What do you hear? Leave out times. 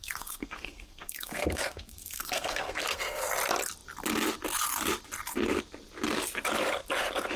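Close-miked crunching and chewing of chocolate snacks, among them a crunchy biscuit stick: many irregular sharp crunches.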